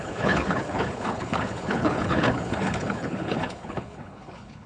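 Narrow-gauge saddle-tank steam locomotive Melior running past, its wheels and motion clanking and clattering over the rail joints. The sound drops away sharply about four seconds in, leaving it quieter and more distant.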